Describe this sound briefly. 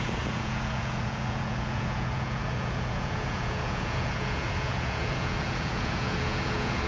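Claas Lexion 430 combine harvester working under load while threshing rapeseed: a steady mechanical drone of engine and threshing machinery.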